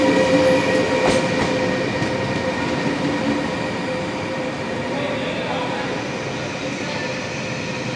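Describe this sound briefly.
NS VIRM double-deck electric train rolling slowly into the station, its wheels clicking over rail joints and points, over a steady high whine.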